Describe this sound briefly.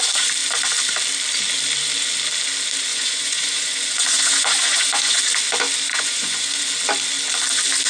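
Onion and tomato masala sizzling in hot oil in a karahi, with a wooden spoon stirring and scraping in many short clicks against the pan.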